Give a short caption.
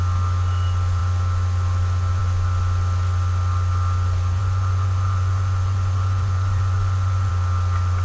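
Steady low electrical hum, with fainter high-pitched tones held above it.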